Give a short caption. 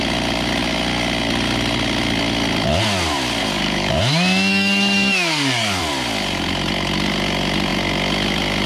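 Husqvarna 257 two-stroke chainsaw engine being blipped to full throttle while its high-speed (H) carburettor jet is tuned.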